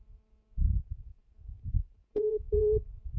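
A phone call over the studio line with muffled low thumps and rumbles, then two short beeps of a steady telephone tone as the call drops.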